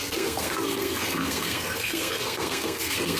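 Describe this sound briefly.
A thin stream of tap water pouring steadily into a full plastic bucket, with a parrot bathing in the falling water, splashing as it spreads its wings and tail.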